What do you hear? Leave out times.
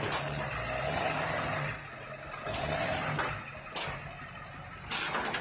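Large truck engine revving and labouring as a Ford Excursion pushes into a parked Ford Taurus, with crunching sheet metal and several sharp bangs as the car's body panels crumple.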